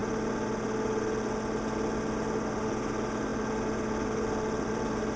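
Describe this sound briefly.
Steady mechanical hum of a film projector running, unchanging throughout, with no other sounds.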